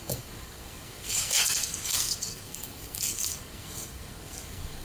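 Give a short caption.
Dried bunny tail grass stems rustling in several short, dry bursts as they are handled and set into a glass vase.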